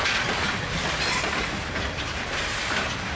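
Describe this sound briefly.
Freight train of open hopper and gondola cars rolling past, its steel wheels clicking over the rail joints in a steady clickety-clack over a continuous rumble.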